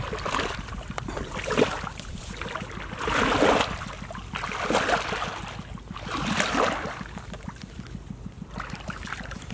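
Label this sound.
wading in mud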